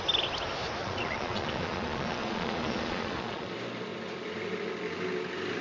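Armoured car's engine running steadily as it comes along the road. A few short high chirps are heard near the start.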